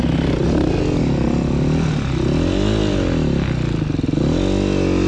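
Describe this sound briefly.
Dirt bike engine heard from on the bike, revving up and down in repeated short bursts as the rider works the throttle along a trail.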